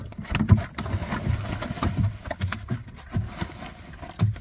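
Freshly caught snakeheads and an eel-like fish thrashing on a plastic sack and the wooden floor of a dugout canoe: a rapid, irregular run of slaps and knocks, with short low sounds now and then.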